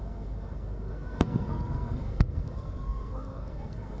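Aerial fireworks going off: two sharp bangs about a second apart, each followed by a low rumble.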